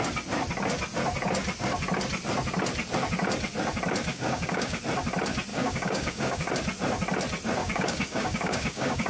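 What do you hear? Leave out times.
Ward three-cylinder radial triple-expansion steam engine running steadily: hissing steam over a rapid, even beat from its strokes.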